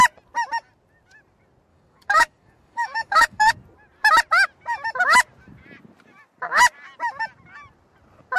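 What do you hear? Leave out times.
Geese honking.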